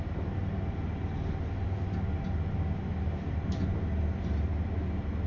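Diesel railcar running slowly into a station, heard from on board: a steady low rumble and hum, with a faint click near the middle.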